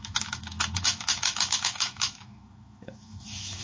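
Clicking neck joint of a Transformers Masterpiece Grimlock toy as its head is turned by hand: a quick run of plastic clicks for about two seconds, getting faster, then stopping.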